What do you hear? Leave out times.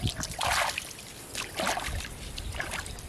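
Shallow pond water splashing and sloshing as hands work in it at the bank.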